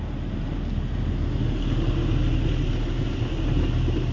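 Heavy diesel truck running and rolling slowly, heard from inside the cab as a steady low rumble, with a hiss that comes up about one and a half seconds in. The driver puts some of the noise down to the lift-axle tyres not lifting fully and running in contact with the ground.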